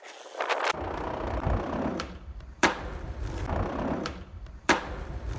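Skateboard with hard 52 mm urethane wheels rolling over concrete, the rumble starting about half a second in, with two sharp clacks about two seconds apart.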